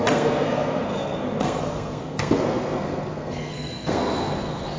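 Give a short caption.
Badminton racket strokes on a shuttlecock during a rally: five sharp cracks at uneven intervals, echoing in a large hall, with short high squeaks between them.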